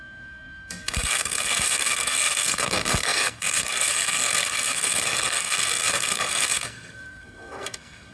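Wire-feed welder arc crackling loudly for about six seconds, starting about half a second in with one brief break a little past halfway. Weld is being built up inside a nut set over a broken exhaust manifold stud, to fuse the nut to the stud so that it can be turned out.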